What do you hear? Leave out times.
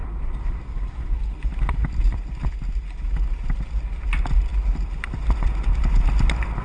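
Wind buffeting a camera microphone carried on a mountain bike riding down a dirt singletrack: a steady low rumble with scattered clicks and rattles from the bike over the rough ground.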